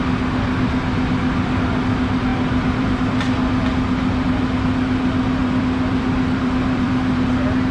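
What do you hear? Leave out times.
Double-drum asphalt roller's diesel engine running steadily at close range, a loud unbroken drone with a strong steady hum.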